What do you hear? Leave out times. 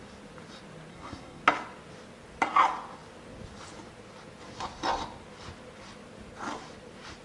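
Steel spoon scraping and clinking against a metal kadhai while stirring a crumbly flour, sesame and ghee mixture, in irregular strokes with a few louder clanks.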